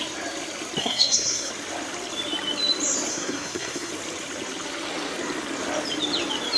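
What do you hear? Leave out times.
Forest birds calling.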